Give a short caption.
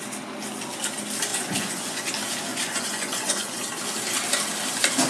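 Wire balloon whisk beating a thick mixture in a stainless-steel bowl.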